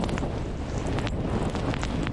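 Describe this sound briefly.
Wind buffeting the microphone: a steady, loud rumble with constant gusty crackle.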